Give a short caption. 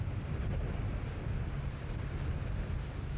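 Wind buffeting the microphone, a heavy fluttering rumble, over the steady wash of sea waves on shore rocks.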